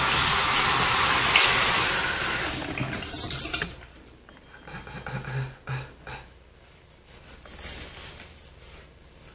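Bathroom sink tap running for about four seconds, then turned off, as water is run to rinse off a clay face mask. After that, only faint scattered handling sounds.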